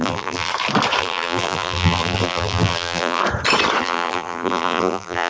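Boots and a horse's hooves shuffling and crunching on dry gravel, with irregular knocks and a few dull thuds of footfalls, as a farrier steps in and lifts the horse's front hoof.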